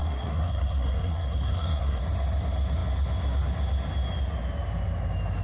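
Norfolk Southern six-axle diesel locomotives rolling slowly past at close range: a loud, steady low engine rumble with a high whine that slowly falls in pitch.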